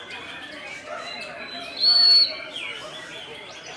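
Several caged songbirds singing and calling over one another, with one loud, high, held whistle about two seconds in. The bird in view is a white-rumped shama (murai batu).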